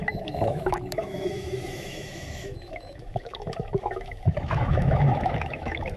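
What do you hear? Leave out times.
Scuba diver breathing through a regulator underwater.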